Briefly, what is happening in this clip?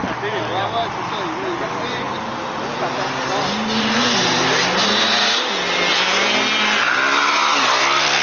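Dirt bike engines revving and accelerating, their pitch climbing and dropping back again and again as they ride past.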